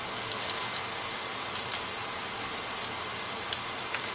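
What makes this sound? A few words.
soldering iron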